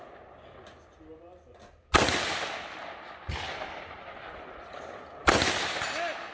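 Three gunshots from a shoulder-fired long gun, about a second and a half apart, each with an echoing tail; the middle shot is quieter than the other two.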